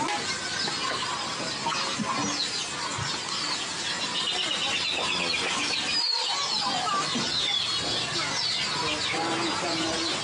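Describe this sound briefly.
Birds chirping and twittering.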